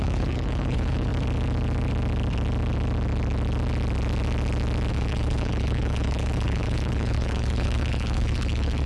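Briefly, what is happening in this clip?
2009 Buell 1125R's 1125 cc liquid-cooled V-twin idling loud and steady through an aftermarket HFM exhaust.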